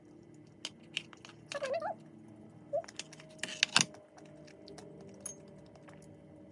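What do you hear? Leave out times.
Scattered clicks and scrapes of a small fork picking meat out of a steamed Dungeness crab's shell.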